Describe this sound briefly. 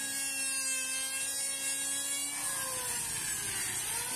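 Electric hand planer running and shaving a wooden board.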